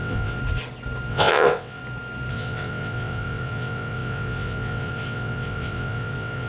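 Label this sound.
kitchenware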